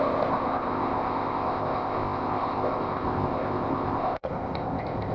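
Steady road and engine noise inside a car's cabin at highway speed. It cuts out abruptly about four seconds in, then resumes a little quieter with a low hum.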